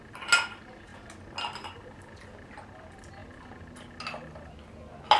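Ice cubes clinking in a drinking glass as it is picked up and drunk from: a few short ringing clinks, then a louder clatter of ice and glass near the end.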